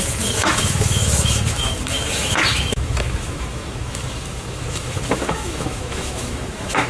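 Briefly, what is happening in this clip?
A hand peeler stripping the skin off a green papaya.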